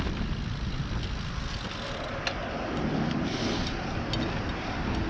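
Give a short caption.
Wind rushing over the microphone of a chest-mounted camera on a moving road bike, mixed with the noise of passing street traffic.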